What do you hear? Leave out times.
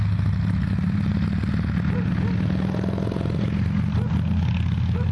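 An emergency vehicle's engine idling with a steady low hum. A dog barks at intervals over it.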